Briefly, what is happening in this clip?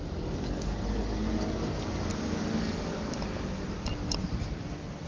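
Street traffic: a steady low rumble.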